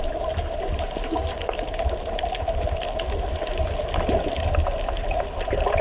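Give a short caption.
Underwater sound heard through a GoPro Hero3+'s waterproof housing while snorkeling: a steady, muffled rush of water with scattered faint clicks and ticks.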